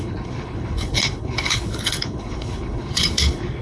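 A few small sharp clicks of a CR2450 coin-cell battery being popped out of its metal clip holder on a garage door sensor's circuit board and handled, with two clicks close together near the end.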